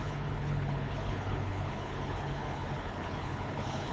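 A car being driven: steady road noise with a low engine hum that weakens after about two seconds.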